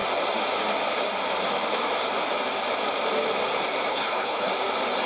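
Steady hiss of shortwave static from a Sony ICF-2001D receiver tuned to an AM broadcast on 7290 kHz, with no programme audible through the noise.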